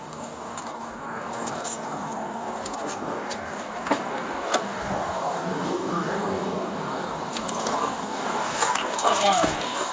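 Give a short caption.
Outdoor traffic noise with scattered clicks and rattles as a Chevrolet police SUV's driver door is opened.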